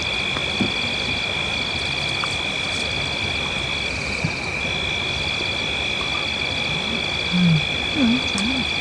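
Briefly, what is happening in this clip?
Steady night chorus of calling insects.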